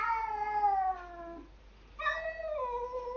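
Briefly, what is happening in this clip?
A domestic cat yowling a warning at another cat in a territorial standoff. There are two long, drawn-out yowls.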